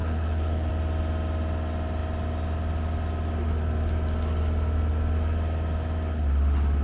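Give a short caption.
Bobcat S450 skid steer loader's diesel engine running under load as the machine drives and turns.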